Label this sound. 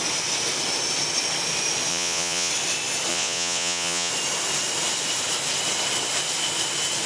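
jet engine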